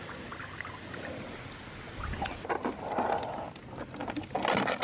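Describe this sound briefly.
Live freshwater crayfish (koura) scrabbling in a plastic container.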